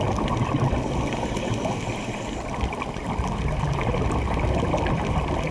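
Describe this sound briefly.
Underwater noise through a dive camera's housing.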